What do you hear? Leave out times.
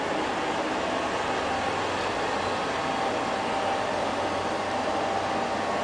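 LL-306 (X500) robot vacuum cleaner running: a steady whir of its suction motor and brushes.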